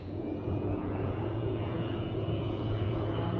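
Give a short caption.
Aircraft engine running steadily, with a held high whine over a deeper drone.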